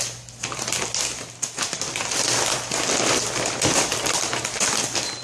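Mylar foil bag crinkling and crackling as plastic-bagged packets of cake mix are pushed into it and the bag is handled, in a dense run of irregular crackles.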